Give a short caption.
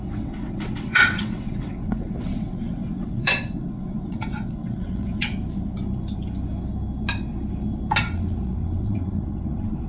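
Metal spoons clinking against china plates and dishes as food is served and eaten: about six short, sharp clinks.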